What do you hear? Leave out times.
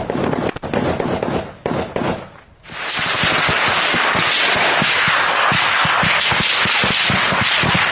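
Gunfire in combat.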